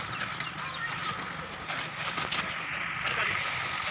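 Site noise of a concrete roof-slab pour: shovels working wet concrete, with workers' voices and a steady low hum underneath.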